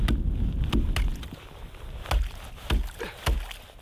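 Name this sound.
knocks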